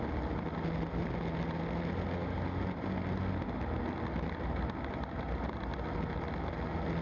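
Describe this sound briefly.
Engine of a Chevrolet Monte Carlo factory stock dirt-track race car, heard loud from inside the car under racing. Its pitch rises and falls repeatedly as the driver gets on and off the throttle.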